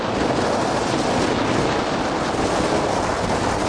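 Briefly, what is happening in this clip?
Steady, loud rumbling rush of wheels rolling fast on asphalt with wind buffeting the microphone, at speed downhill behind a racing gravity cart.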